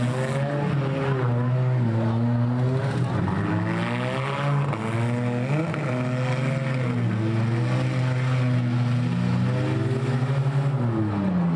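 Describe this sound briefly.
Several demolition derby cars' V6 and V8 engines running at once, revving up and down together in a loud, continuous din.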